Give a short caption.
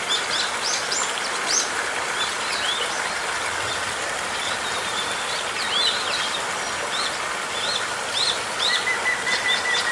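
Small songbirds chirping and twittering on and off over a steady background hiss of outdoor ambience.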